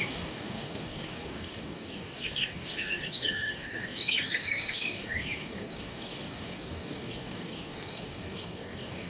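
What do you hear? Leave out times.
A steady high insect trill runs unbroken, with clusters of short bird chirps and calls now and then.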